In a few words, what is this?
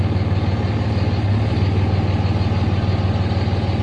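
car engine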